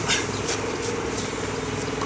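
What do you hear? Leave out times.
Tennis balls struck by racquets in a rally.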